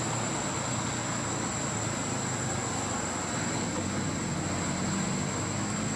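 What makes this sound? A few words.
ambience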